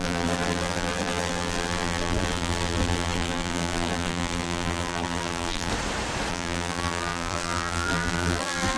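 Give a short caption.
Semi truck's diesel engine idling.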